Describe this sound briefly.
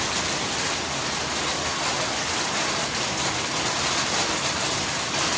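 Rain falling steadily onto a shallow muddy puddle, the drops splashing on the water's surface.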